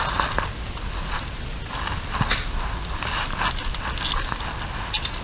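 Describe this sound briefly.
Close rustling, crinkling and scattered light clicks of hands handling fishing tackle.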